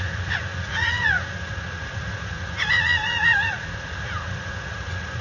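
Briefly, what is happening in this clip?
Female fox (vixen) giving her mating call.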